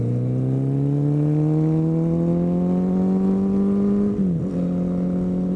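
Suzuki Bandit's inline-four motorcycle engine accelerating hard, its revs climbing steadily for about four and a half seconds. A quick upshift follows, after which it runs on at steady revs.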